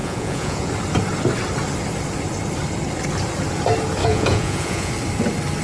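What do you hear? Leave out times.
Steady hiss of water spraying from a kitchen faucet into a stainless-steel sink, with irregular sharp clanks and clinks of metal bowls knocked together and against the sink as they are scrubbed and rinsed.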